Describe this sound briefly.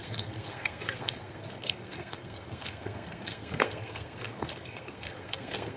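Close-miked eating by hand: chewing and small wet mouth clicks, with fingers mixing rice and curry on a banana leaf, over a low steady hum.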